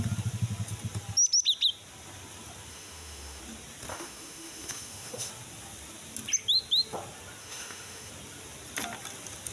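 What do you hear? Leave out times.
Caged cinereous tit (gelatik batu) calling.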